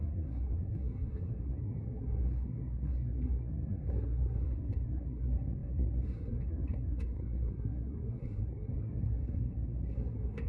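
A steady low mechanical rumble with a few faint clicks.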